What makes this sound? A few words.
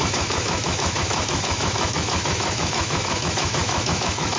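engine cranking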